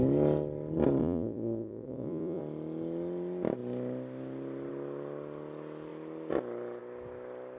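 2019 Mini John Cooper Works with the JCW Pro exhaust accelerating hard away, its turbocharged four-cylinder revving up through the gears with a sharp exhaust crack at each of three upshifts. The note grows fainter as the car pulls away.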